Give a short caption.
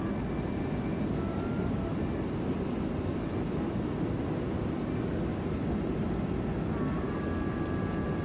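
Steady cabin noise of a Boeing 737-400 in flight, heard from a window seat over the wing: a loud, even rush of its CFM56-3 jet engines and the airflow past the fuselage. A few faint, brief ticks and tones sit over it.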